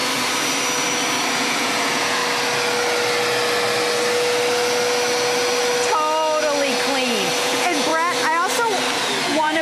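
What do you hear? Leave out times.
Hoover Power Scrub Elite carpet and floor cleaner running on tile, with a steady motor and suction whine and a constant tone. Its spinning brushes scrub the hard floor with clean water while it vacuums the dirty water back up.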